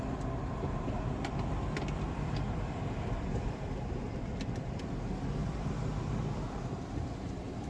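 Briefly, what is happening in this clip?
Car cabin noise while driving at road speed: a steady engine and tyre hum heard from inside the car, its low note rising and falling with the engine.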